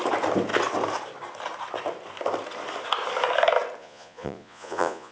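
Cardboard ammunition box being opened and a plastic cartridge tray of twenty .338 Winchester Magnum rounds slid out of it: rustling and scraping of cardboard and plastic, then a couple of light knocks as the tray is handled.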